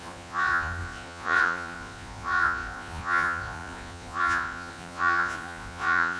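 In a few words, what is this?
animal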